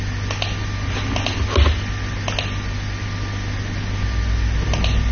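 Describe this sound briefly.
Irregular clicking of a computer keyboard and mouse, about fifteen sharp clicks spread unevenly, over a steady low hum.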